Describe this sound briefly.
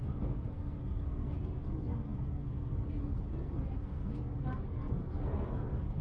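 Running noise of a moving electric passenger train heard from inside the car: a steady rumble of wheels on rail, with a steady hum underneath.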